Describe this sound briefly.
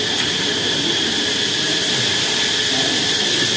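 Steady hissing room noise with no distinct event.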